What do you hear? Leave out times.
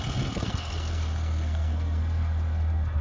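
The 1990 BMW 325i's 2.5-litre inline-six idling steadily.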